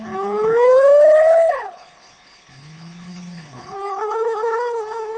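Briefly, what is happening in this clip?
Spotted hyena whooping.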